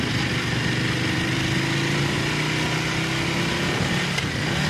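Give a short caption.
Buell motorcycle's engine running under way, its pitch rising and falling several times with the throttle through the curves, over a steady rush of wind and road noise on the bike-mounted microphone.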